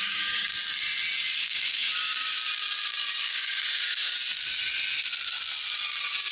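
Steady crackling hiss, with a faint thin tone gliding slowly down in pitch through the middle.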